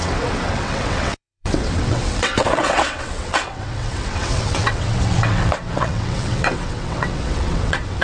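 Metal cooking tools clinking and tapping against metal egg-bread baking molds: scattered sharp clinks, a dozen or so, over a steady low background hum. The sound cuts out briefly about a second in.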